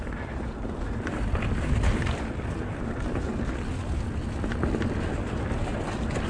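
Mountain bike rolling fast along a dirt forest trail: tyre rumble and wind buffeting a GoPro Hero 7 Black's microphone, with scattered clicks and rattles from the bike.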